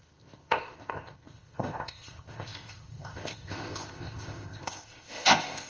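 Close-miked wet eating sounds: lips smacking and fingers being sucked clean of seafood-boil sauce, with small clicks throughout. A low steady hum runs under the middle, and there is a louder rustle near the end as a paper towel is grabbed.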